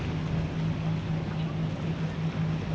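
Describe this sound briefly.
Wind buffeting the microphone over splashing waves and water.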